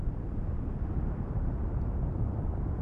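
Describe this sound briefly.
Steady low rumble of wind rushing over the microphone in paraglider flight.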